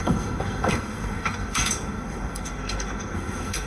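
Scattered small clicks and ticks of a screwdriver undoing a screw in the end bracket of a cupboard bar, with one sharper click a little under two seconds in.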